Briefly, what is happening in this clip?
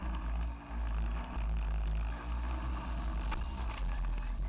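Multirotor drone heard through its own onboard camera: steady motor and propeller noise under a heavy low rumble of air buffeting the microphone, with a thin high whine that comes and goes.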